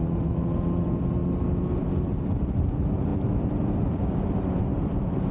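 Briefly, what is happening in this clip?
Suzuki GSX-R 600 K9 inline-four sportbike engine running at a steady cruising note, heard on board under heavy wind noise.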